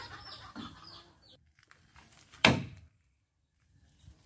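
A hammer strikes a chisel once, about two and a half seconds in, a sharp knock as the chisel cuts a hole into a wooden beam. Small birds chirp during the first second and a half.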